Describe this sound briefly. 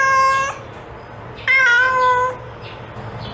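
A mother cat meowing over and over to call her kittens.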